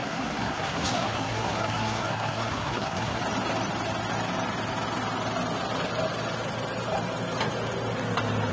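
Diesel engine of a fully loaded dump truck running steadily close by, a low even hum, getting a little louder near the end.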